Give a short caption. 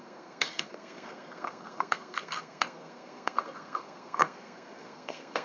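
Kitchen scissors snipping through a potato pancake on a ceramic plate, with a fork holding it: a string of irregular sharp clicks and scrapes.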